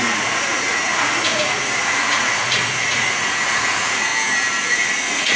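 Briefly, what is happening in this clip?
Steady hiss with a few light clicks.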